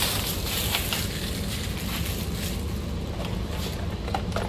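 Cellophane film crinkling as it is peeled off, densest in the first second or so and then fading, with a few small clicks near the end over a steady low hum.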